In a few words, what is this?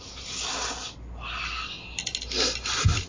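slurping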